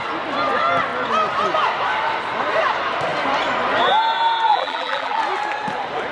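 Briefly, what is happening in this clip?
Indoor volleyball play in a busy hall: players calling out and shouting over a din of crowd voices, with short knocks of the ball being hit and bouncing.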